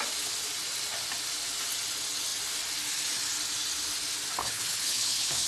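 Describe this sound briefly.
Diced vegetables sizzling steadily in a frying pan, with a few brief knocks of a wooden spatula against the pan.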